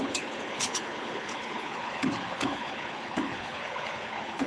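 A hammer striking a jammed metal part of the trailer rig: about seven sharp, irregularly spaced metallic blows, each with a short ring.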